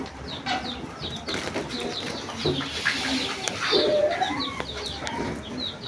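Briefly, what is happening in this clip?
Farmyard background of small birds chirping over and over, with chickens clucking now and then.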